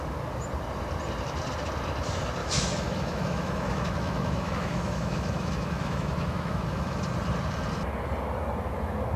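Freight train with Union Pacific ET44AH diesel locomotives running by: a steady low rumble of the engines and rolling railcars. There is a brief hiss about two and a half seconds in.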